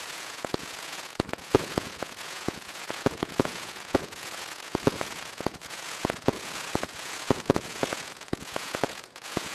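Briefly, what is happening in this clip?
Fireworks going off: a few separate sharp bangs.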